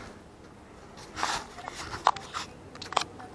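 Close handling noise of a camera being picked up and positioned by hand: a soft rustle about a second in, then scattered short clicks and taps of fingers against the camera body.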